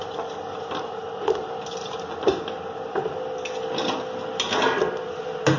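Whole amla (Indian gooseberries) dropped one after another into hot water in a steel kadhai, each landing as a short knock and splash against the pan, at irregular intervals with a cluster about four and a half seconds in. Under them a steady hum from the induction cooktop.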